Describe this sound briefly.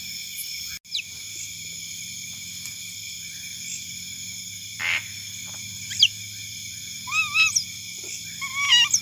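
Steady chorus of night insects.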